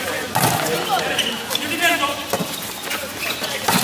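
A volleyball being struck by hands during a rally: a sharp smack about half a second in, a softer hit around the middle and another near the end, as a player at the net jumps to spike or block. Players' voices call out between the hits.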